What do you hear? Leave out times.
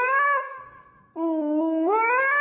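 Husky howling into a toy karaoke microphone.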